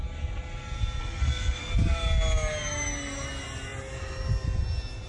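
Electric motor and propeller of a HobbyKing Tundra V2 RC bush plane whining in flight, the pitch sliding down midway as the plane flies past. Gusts of wind rumble on the microphone now and then.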